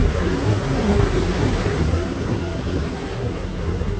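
Steady rushing of heavy rain and road noise heard inside a moving car's cabin, with a low rumble underneath.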